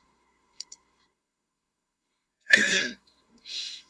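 Two quick faint mouse clicks about a second in, advancing a slide, then a man's short, loud cough near three seconds in, followed by a breathy exhale.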